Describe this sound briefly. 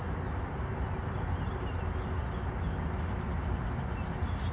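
Steady low rumbling noise throughout, with faint high bird chirps now and then.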